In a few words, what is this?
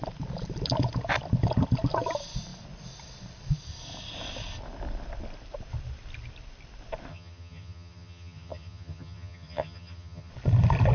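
scuba bubbles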